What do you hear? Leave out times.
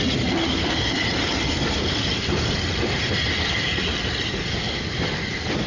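Passenger coaches running away over rail joints and points.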